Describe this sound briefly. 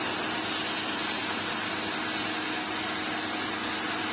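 Portable sawmill's engine running steadily under load as the saw head cuts through a log, throwing sawdust.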